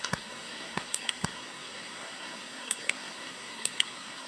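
Remote control buttons clicking as the TV box menus are navigated: a quick run of clicks about a second in, then pairs of clicks near three and four seconds.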